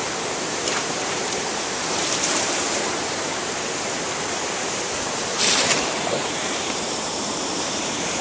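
Steady rushing of whitewater river rapids, with a short louder burst of noise just past halfway.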